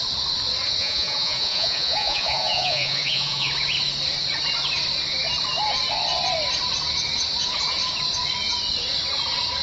種瓜路4-2號, 桃米里 Puli Township - Early morning
Frogs chirping, Early morning, Bird calls, Cicadas sound, Insect sounds
Zoom H2n MS+XY
Nantou County, Taiwan, 10 June 2015